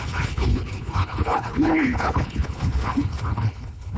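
A dog panting, with one short rising-and-falling whine about two seconds in.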